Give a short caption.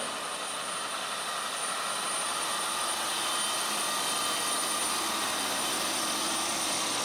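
Freightliner semi-truck pulling a dump trailer passing close by.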